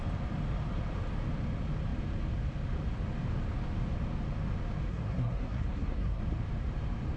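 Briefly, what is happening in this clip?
Car driving slowly along a snow-covered road: steady low rumble of tyres and engine, heard from inside the car.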